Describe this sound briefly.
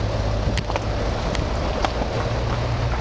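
Nissan Qashqai driving along a gravel track: a steady, loud rumble of tyres on gravel and road noise.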